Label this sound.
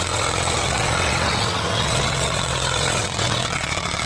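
tractor engine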